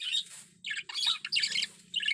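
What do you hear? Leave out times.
Male budgerigar warbling and chattering almost nonstop, a dense run of rapid chirps, squawks and trills with only brief pauses: the courtship chatter of a cock budgie in strong breeding condition.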